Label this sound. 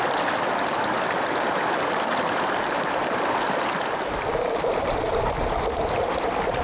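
creek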